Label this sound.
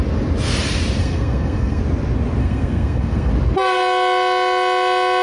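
locomotive horn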